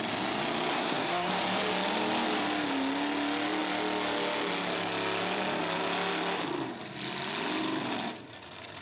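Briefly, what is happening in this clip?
Several demolition derby cars' engines revving, their pitch rising and falling over a constant loud roar of engine noise.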